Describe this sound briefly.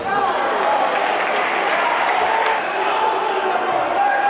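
Live indoor futsal play: the ball thuds as it is kicked and bounces on the hardwood court, under continual shouting voices echoing in a large sports hall.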